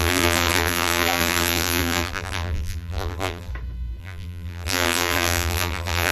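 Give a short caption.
Crinkling and rustling of McDonald's paper takeaway packaging, a brown paper bag and a fries carton being handled. It comes in two stretches.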